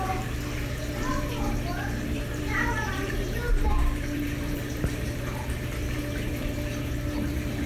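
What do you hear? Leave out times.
Steady low hum and running water of a reef aquarium's circulation pumps.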